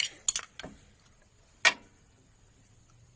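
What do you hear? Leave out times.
Spanner and feeler gauge clinking against the rocker arms and adjusting screws of a Maruti Suzuki Alto's three-cylinder engine while the tappet clearance is set. There are a few sharp metallic clicks.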